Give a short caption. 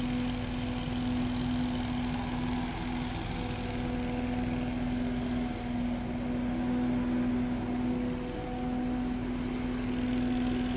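An electric train's steady drone.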